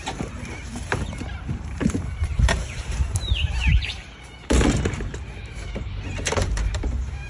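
Caravan entry door swung shut with one solid thunk a little past halfway through, after a few lighter knocks and bumps.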